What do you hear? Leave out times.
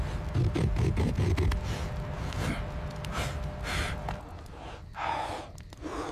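Breathy gasps and a short grunt.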